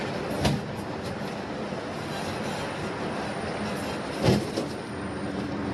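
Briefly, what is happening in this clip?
Heavy vending machine rolling on dollies through a doorway.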